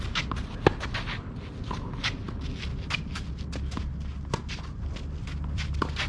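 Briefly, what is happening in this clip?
Players' footsteps and shuffling slides on a clay tennis court: many short gritty scrapes and steps, with a few louder sharp knocks among them, over a steady low rumble.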